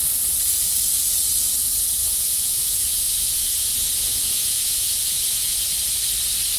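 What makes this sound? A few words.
fizzy drink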